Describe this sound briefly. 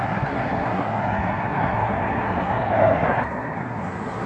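A SEPTA Silverliner electric commuter train running past on the rails, a steady noise of wheels on track that slowly fades as the train moves away.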